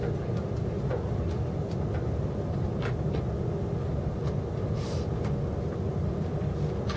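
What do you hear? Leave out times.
Steady low rumble inside a KTX high-speed train carriage.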